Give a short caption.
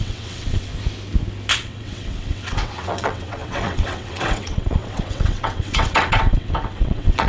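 Irregular clicks, knocks and rattles of hands working at a door's hinge and frame, over a steady low hum.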